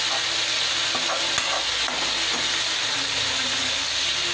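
Chopped onion, green chilli and tomato sizzling steadily in hot mustard oil in a steel wok, with a spatula stirring and scraping through the tadka.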